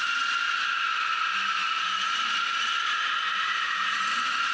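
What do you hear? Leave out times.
Rear tyres of a BMW E36 3 Series coupe squealing steadily as the car drifts in circles on smooth concrete, with the engine faint underneath.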